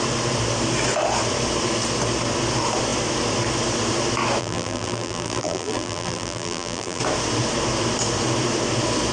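Metal ladle stirring mung bean soup in a metal pot, clinking against the pot a handful of times, the loudest knock about a second in, over a steady low hum.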